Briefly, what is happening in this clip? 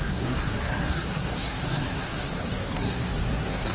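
Insects trilling on a grassy hillside at dusk.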